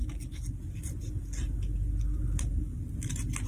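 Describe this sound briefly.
Paper being curled and creased by hand close to the microphone.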